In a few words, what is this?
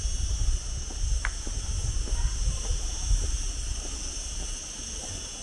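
insects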